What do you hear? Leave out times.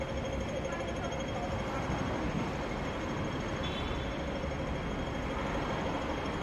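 Steady city street noise of road traffic beneath an elevated roadway, with faint voices of passers-by.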